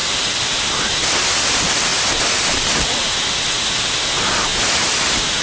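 Loud, steady static hiss filling the audio, its highest part brightening and dulling in steps every second or two.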